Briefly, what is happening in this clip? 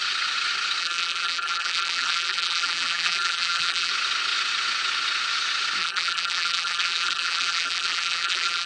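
Steady mechanical buzz and rattle from an idling 125 cc scooter, carried through the action camera's mount.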